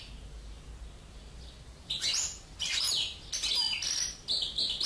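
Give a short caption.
European goldfinch singing.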